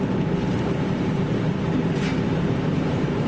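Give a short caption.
Steady drone of a JR Central KiHa 75 diesel railcar heard from inside the passenger cabin, its engine hum running evenly with a few faint clicks.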